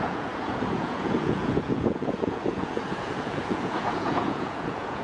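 Wind buffeting the microphone over a steady distant rumble from a Lufthansa Airbus A321-231's IAE V2500 jet engines as the airliner rolls along the runway.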